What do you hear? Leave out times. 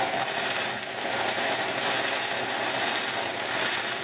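Stick-welding arc of a 6010 electrode running an uphill root pass on pipe.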